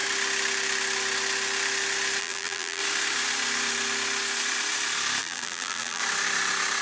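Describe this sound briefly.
Corded jigsaw running steadily, its reciprocating blade cutting along a curved line through a wooden board, with a steady motor whine that dips slightly in pitch now and then as the blade loads up.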